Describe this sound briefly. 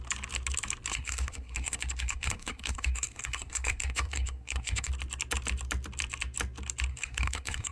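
Fast typing on a computer keyboard: a dense run of key clicks over a steady low hum.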